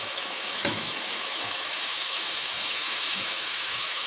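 Oil sizzling in a kadhai as ground spices fry in the onion, tomato and yogurt masala, with one sharp tap of the spatula a little under a second in. The sizzle grows louder from about two seconds in as the masala is stirred.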